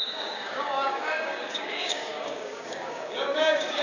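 A referee's whistle gives one short, sharp blast right at the start to restart the wrestling. Shouting voices follow in a large, echoing gym.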